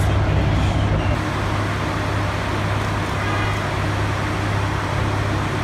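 Heavy diesel construction machinery running steadily: a constant low hum with an even rumble over it.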